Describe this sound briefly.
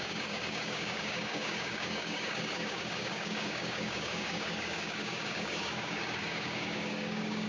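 Band sawmill running steadily as its blade saws lengthwise through a large albasia (sengon) log.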